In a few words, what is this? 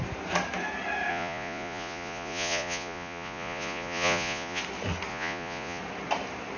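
rooster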